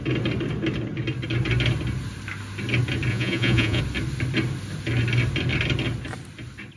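Small cement mixer running: a steady low motor hum with a continuous patter of small rattles from the mortar tumbling in the turning drum. It fades out near the end.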